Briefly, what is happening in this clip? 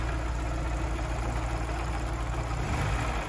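Volkswagen Golf MK2 GTI's inline four-cylinder petrol engine running at idle, heard from over the open engine bay.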